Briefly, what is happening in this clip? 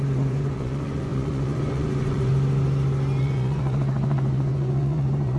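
Steady engine and rotor drone of a light helicopter, heard from inside the cabin, running through the landing and on the ground.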